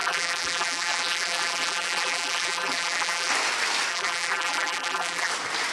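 Audience applauding: steady clapping from a large crowd, easing off near the end.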